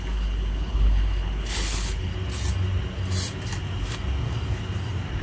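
A WD-40 aerosol can sprayed in about five short hissing bursts onto the brake caliper mounting bolts to loosen them, the first and longest about one and a half seconds in and the last near the end, over a steady low hum.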